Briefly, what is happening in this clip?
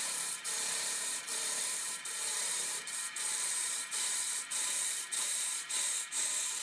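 Wood lathe turning a large wooden cylinder as a turning tool cuts down its ridged surface and throws off long shavings: a loud, continuous scraping hiss that rises and falls in quick, regular pulses.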